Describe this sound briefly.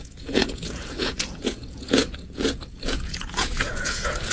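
Close-miked eating: a person biting and chewing crunchy food, with irregular crunches throughout.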